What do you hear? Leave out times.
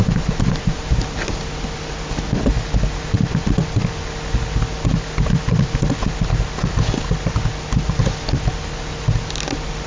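Computer keyboard keys tapped in irregular runs of typing, over a steady low hum.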